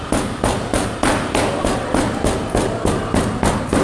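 Rehydrated llama charque (salt-dried meat) pounded by hand on a plastic cutting board to shred it, a steady run of sharp knocks about three a second.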